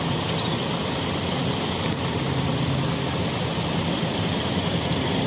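A MAN coach bus's diesel engine idling steadily, under general street noise.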